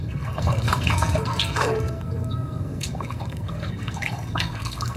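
Soy sauce being ladled from an earthenware jar into a stainless steel bowl: splashing and dripping liquid, with light knocks of the ladle that ring briefly on the bowl.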